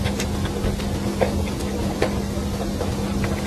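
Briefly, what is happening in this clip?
Close-miked eating: soft mouth and chewing sounds with scattered light clicks as chopsticks pick at a braised fish.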